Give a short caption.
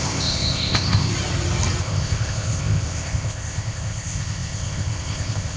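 Outdoor ambience.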